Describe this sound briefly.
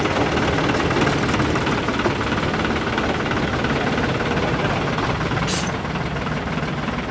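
A small narrow-gauge diesel locomotive running, its engine hum mixed with the rumble of the train.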